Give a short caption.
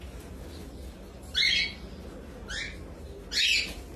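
Cockatiels calling.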